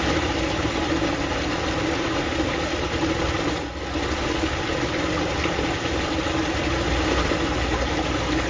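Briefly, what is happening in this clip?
Water pouring steadily over a small rock cascade into a pool, a continuous splashing rush with a steady low hum underneath.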